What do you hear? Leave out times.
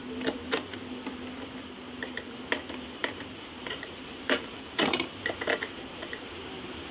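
Scattered light clicks and taps of a small screwdriver working at the terminal screws of plastic lampholders.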